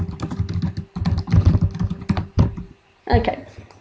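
Computer keyboard typing: a quick run of keystrokes entering a short phrase, which stops about three seconds in. A faint steady hum sits underneath.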